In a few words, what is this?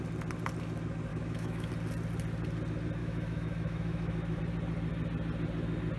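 car engine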